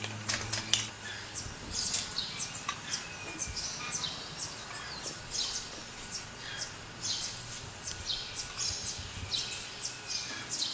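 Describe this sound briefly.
Small birds chirping repeatedly.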